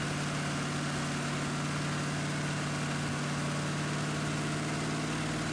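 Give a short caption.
Twin-turbo 5.3-litre LS V8 in a Chevy S10 running under load on a chassis dyno.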